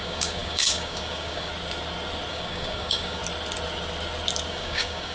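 Slime being squeezed and mixed by hand, giving scattered small sticky clicks and pops, with one sharper click about half a second in, over a low steady hum.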